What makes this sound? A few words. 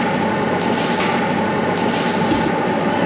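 breathing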